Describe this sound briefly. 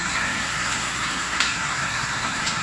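Steady running noise of a commercial kitchen's lit gas range and ventilation, with a few faint taps as a wooden spatula stirs food in a steel wok.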